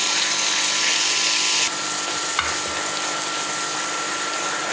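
Malai (cream) sizzling as it goes into hot caramelised sugar in a pan: a steady hiss that eases slightly about two seconds in, over a steady hum.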